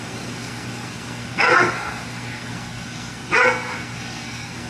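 An American bully dog barks three times, about one and a half to two seconds apart; the first is a quick double bark. These are excited demand barks while he waits for his fetch toy to be thrown.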